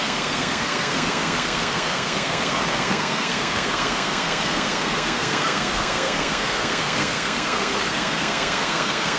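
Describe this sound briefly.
Forest creek running over rocks: a steady rush of water.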